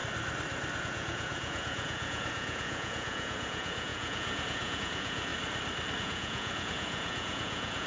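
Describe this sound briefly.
Mobile rice mill running steadily as it mills paddy: the engine and milling machinery make a continuous mechanical noise with a steady high whine over it.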